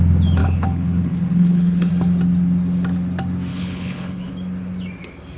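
A steady low hum that slowly fades and stops near the end. Several light clicks sound over it as the powder scale's beam and pan are handled and checked for free movement.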